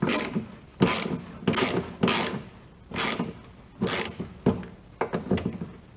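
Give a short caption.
Ratchet wrench with an 18 mm socket turning out the pivot bolt of the rear axle beam's front bushing on a VW Golf Mk4, clicking in a string of short, irregular bursts as the bolt is loosened stroke by stroke.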